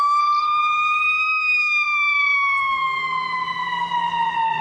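Ambulance siren sounding a slow wail. A single long tone rises for about the first second and a half, then slowly falls.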